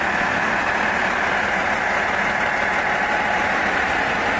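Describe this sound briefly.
Diesel railcar idling close by: a steady engine drone.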